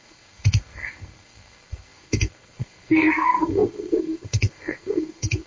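Several faint computer mouse clicks, spaced irregularly over near silence, with a faint low murmur about three seconds in.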